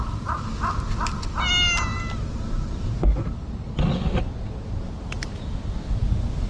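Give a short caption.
Brown tabby-and-white cat meowing.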